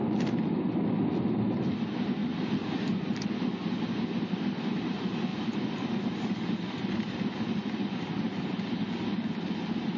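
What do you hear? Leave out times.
Inside a moving car's cabin.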